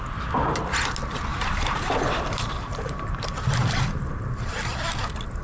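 Wind and small waves lapping against a small skiff's hull, with a few scattered clicks and knocks from the rod and reel while a hooked fish is fought.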